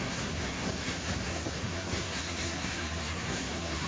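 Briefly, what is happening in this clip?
Freight train of tank cars and covered hoppers rolling past at close range: a steady, loud rumble of steel wheels on the rails with clickety-clack over the rail joints.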